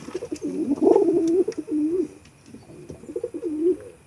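Domestic pigeon cooing in two bouts of low, wavering coos: a longer one in the first half and a shorter one about three seconds in.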